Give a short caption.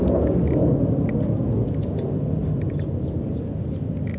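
Thunder.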